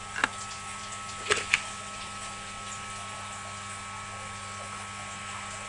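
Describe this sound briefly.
Steady electrical hum and hiss of room background.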